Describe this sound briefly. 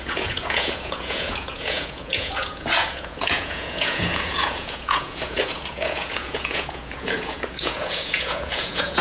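Close-miked eating sounds: wet chewing and smacking of fried flat rice noodles, with scattered short, irregular clicks of plastic spoons against a metal tray.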